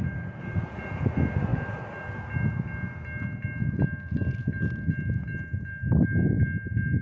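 Railroad grade-crossing warning bell starts ringing and keeps on steadily as the crossing activates for an approaching train. A low rumble of wind and a car passing sits underneath.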